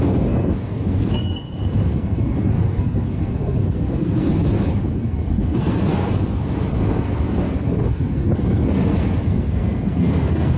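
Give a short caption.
Freight train cars rolling past.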